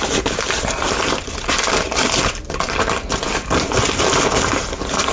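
Thin plastic wrapping around a camera lens crinkling and rustling as hands handle and unfold it, with irregular crackles throughout.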